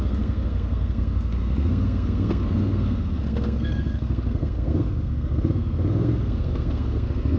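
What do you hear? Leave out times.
Can-Am Outlander XMR 1000 ATV's V-twin engine running at low revs over rough trail.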